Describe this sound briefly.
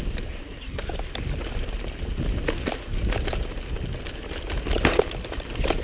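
YT mountain bike ridden fast down a dirt singletrack: wind buffeting the camera microphone under tyres rolling over dirt.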